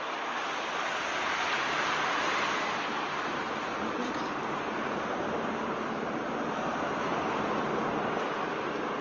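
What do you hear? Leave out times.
Motorway traffic passing below: tyre and engine noise from a column of hearses with a police motorcycle escort and other cars and lorries, swelling as each group of vehicles goes by.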